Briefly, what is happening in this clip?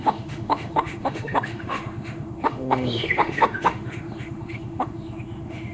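Chickens clucking.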